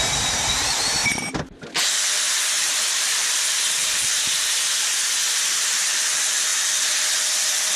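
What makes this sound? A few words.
angle grinder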